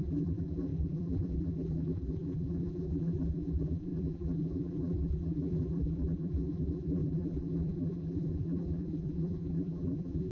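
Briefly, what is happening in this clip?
Steady, loud low drone of engine and airflow noise heard inside an airliner cabin as the plane climbs after takeoff.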